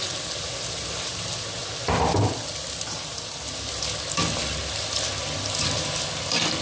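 Burmalab dough sticks deep-frying in a pot of oil with a steady sizzle. There is one loud dull thump about two seconds in, and a few light clicks later as a metal skimmer is put in among the pieces.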